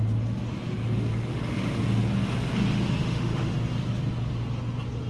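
Refrigeration compressor of a glass-door display cooler running with a steady low hum while the cooler's fan stays off, with a soft hiss of movement swelling in the middle.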